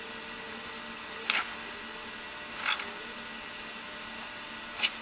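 Three short, light clicks a second or two apart over a faint steady hiss: small handling noises of a fine paintbrush and fingers against a small plastic model part being painted.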